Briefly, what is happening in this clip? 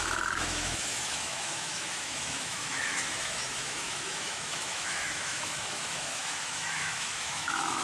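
Young water buffalo calling.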